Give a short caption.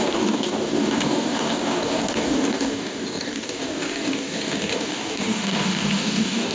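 Small electric motor of a restored 1960s Egger-Bahn model tram locomotive whirring, with its gears and wheels rattling on the model track as it runs.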